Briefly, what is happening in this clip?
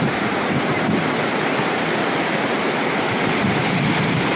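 Rough sea surf breaking and washing ashore in a strong southerly (jugo) wind, a steady wash of white water.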